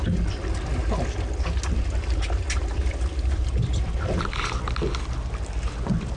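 Steady low rumble aboard a small fishing boat, with wind on the microphone and a few knocks and taps on board, the loudest about four seconds in.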